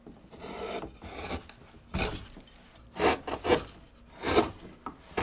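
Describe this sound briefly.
Hand wood-carving gouge paring chips from a basswood blank.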